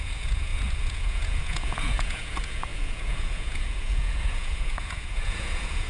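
Wind buffeting a head-mounted camera's microphone, a gusty low rumble, with a few faint clicks between about one and a half and four and a half seconds in.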